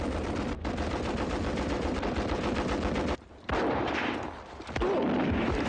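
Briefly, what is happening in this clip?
Sustained rapid machine-gun fire.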